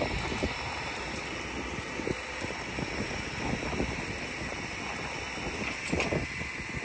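Flatbed tow truck's engine idling steadily, with a few short knocks; the sharpest comes about six seconds in.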